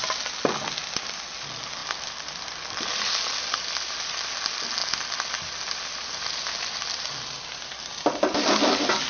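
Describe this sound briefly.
Onion, leek, carrot and beef cubes sizzling in a hot wok, with repeated spells of scraping and rustling as the food is stirred and tossed in the pan.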